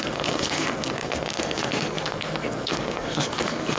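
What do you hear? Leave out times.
Crinkly pet play tunnel crackling and rustling as Chihuahua puppies move in and against it, in irregular bursts of crinkling.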